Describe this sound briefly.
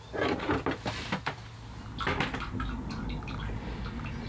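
Scattered clicks and knocks of hands working a plastic water hose and its fittings onto a tank connection.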